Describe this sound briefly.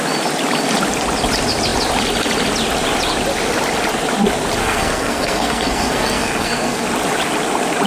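Shallow river water flowing and swirling, stirred by a hand reaching through the current into the pebbly riverbed.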